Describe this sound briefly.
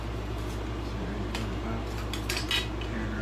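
A steady low hum with scattered light clinks and clatters of small hard parts being knocked about.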